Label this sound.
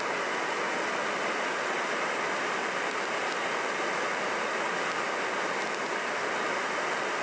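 firework fountain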